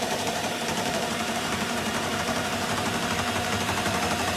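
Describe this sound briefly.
Electric hand mixer running steadily, its twin wire beaters whipping runny egg whites in a stainless steel bowl, beating them toward a foam.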